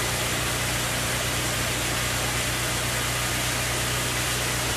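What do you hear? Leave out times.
Engine of a portable sawmill running steadily.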